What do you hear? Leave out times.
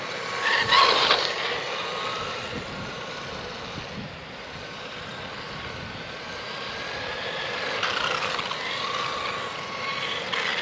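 Electric motor of a Haiboxing 903 1:12-scale RC monster truck whining, its pitch rising and falling as the throttle is worked. A few louder bursts stand out.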